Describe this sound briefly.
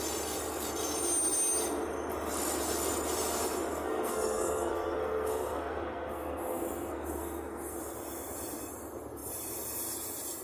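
ScotRail Class 43 HST passing along the platform: wheels squealing and rail noise from the coaches going by.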